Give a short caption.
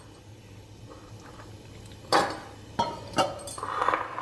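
A metal spoon clinking and scraping against a glass bowl as custard powder is stirred into a little milk, with a few sharp knocks of dishes.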